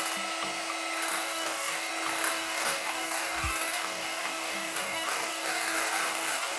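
Scarlett electric hand mixer running steadily with a constant hum, its beaters whipping cream in a glass bowl. The cream is already whipped fluffy.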